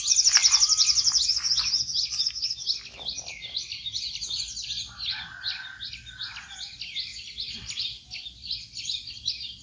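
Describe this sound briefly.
Several wild birds chirping and calling at once in a dense outdoor chorus.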